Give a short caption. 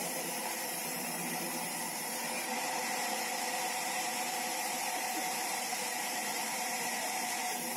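Large vertical band saw running and cutting timber planks: a steady, loud, high hiss with faint steady tones underneath, unbroken throughout.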